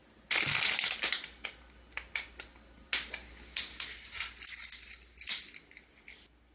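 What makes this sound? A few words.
plastic packaging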